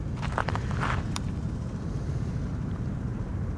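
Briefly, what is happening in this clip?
Footsteps on gravelly dirt, in two short clusters.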